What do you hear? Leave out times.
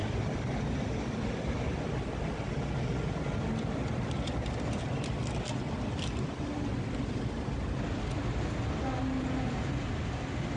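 A steady low rumble of background noise.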